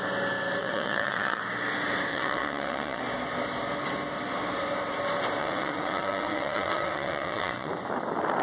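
Passenger ferry's engines running steadily, heard inside the cabin as a hum with a few held tones. About seven and a half seconds in, a broader rushing noise of wind and water takes over.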